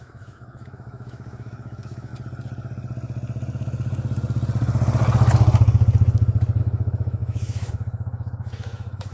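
A motor vehicle engine passing by, a low pulsing drone that grows louder to a peak about halfway through and then fades away.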